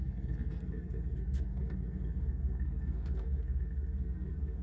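1962 Chevrolet Impala's 283 small-block V8 idling steadily, warming up after a cold start.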